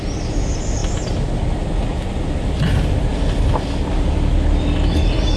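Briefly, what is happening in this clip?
Car crawling slowly along a dirt road, a steady low engine and tyre rumble heard from inside the cabin.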